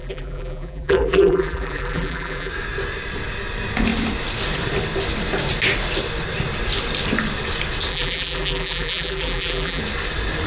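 Bathroom mixer tap running into a vessel basin, with splashes and clicks of water being handled in the basin. A knock comes about half a second in, and the sound cuts off suddenly near the end.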